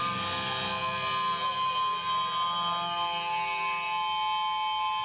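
Electric guitar feedback from the amplifiers: several steady, high, ringing tones held without a break. A lower tone comes in about halfway through.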